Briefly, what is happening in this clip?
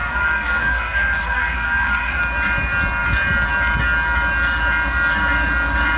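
Level-crossing warning bells ringing steadily while a diesel freight locomotive approaches with a growing low rumble.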